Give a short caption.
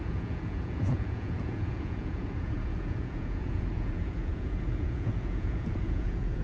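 Steady low rumble of a car's engine and tyres heard from inside the cabin while driving.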